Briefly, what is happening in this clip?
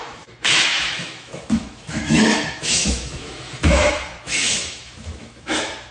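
A martial artist performing a kung fu form.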